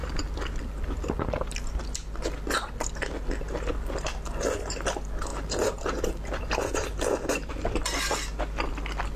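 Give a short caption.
Close-miked eating of rice-noodle soup: wet chewing and mouth clicks throughout, broken by several longer slurps of noodles and broth.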